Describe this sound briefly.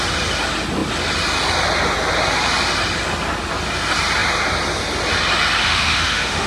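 High-pressure water spray from a pressure washer wand hissing against vinyl siding, swelling and fading as the spray sweeps across the boards, over a steady low drone.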